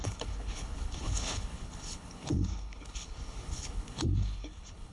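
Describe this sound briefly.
Council Tool Boys Axe chopping into a downed log.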